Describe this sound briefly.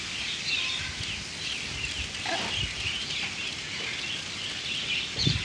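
Many small birds chirping in a dense, continuous chorus.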